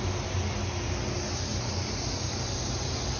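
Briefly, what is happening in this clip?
Gravity-feed compressed-air spray gun hissing steadily as it sprays epoxy primer onto a car panel, over a steady low hum.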